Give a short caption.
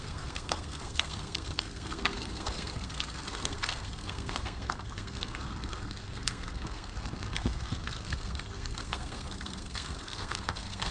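Bicycle rolling along, with tyre noise on a dirt trail and steady small rattles and clicks from the bike.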